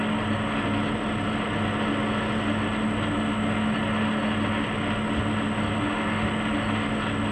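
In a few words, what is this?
lathe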